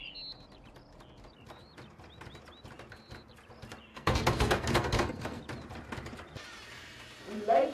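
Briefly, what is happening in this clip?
Birds chirping in short, quick calls over a faint background hiss.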